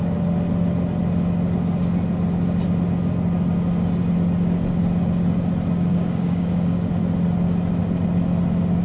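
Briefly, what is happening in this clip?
JR Hokkaido KiHa 40 series diesel railcar idling: a steady low engine drone.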